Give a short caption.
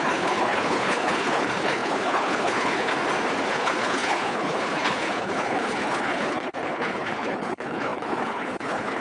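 R62A subway train running over a steel elevated viaduct.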